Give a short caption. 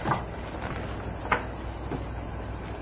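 Hydraulic floor jack being pumped to raise a car.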